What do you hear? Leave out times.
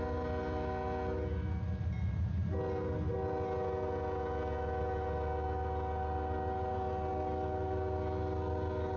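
Air horn of an approaching GE Evolution-series diesel locomotive sounding three long chord blasts.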